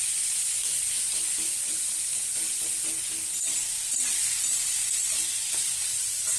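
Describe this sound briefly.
Grated bottle gourd frying in hot mustard oil in a metal kadai, a steady sizzle, while a wooden spatula stirs it. Scattered sharp knocks and scrapes of the spatula against the pan.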